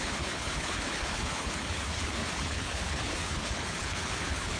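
Steady heavy rain falling on trees and the ground, a continuous even hiss with a few drops ticking and a low rumble underneath.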